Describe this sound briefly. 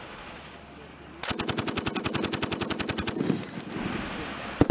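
M240B medium machine gun firing in automatic bursts.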